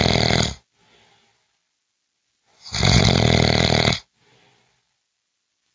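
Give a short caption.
A person snoring.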